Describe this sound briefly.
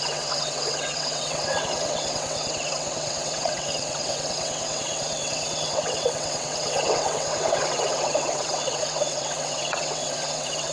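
Night insect chorus: crickets chirping in an evenly repeating pattern over a continuous high trill.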